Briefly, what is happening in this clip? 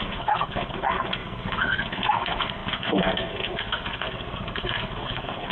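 Young Staffordshire Bull Terrier puppies playing.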